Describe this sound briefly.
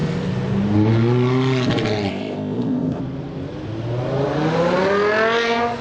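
BMW M5's 5.0-litre S85 V10 revving hard under acceleration, in several short passes.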